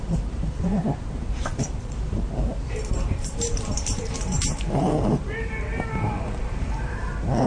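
A dog and a cat play-fighting on a bedspread, with fur and bedding rustling and scuffling and short breathy animal noises from the dog as it mouths the cat. The loudest of these comes just before the end.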